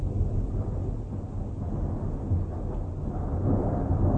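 Thunder rumbling on and on, swelling louder about three seconds in.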